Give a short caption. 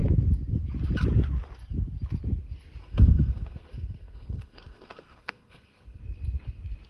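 A rope being coiled by hand: irregular low rustling and scraping as the loops are gathered, with a few soft knocks.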